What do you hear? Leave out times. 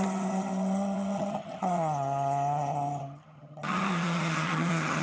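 Rally cars driven flat out on a loose-surface sprint stage, one after another.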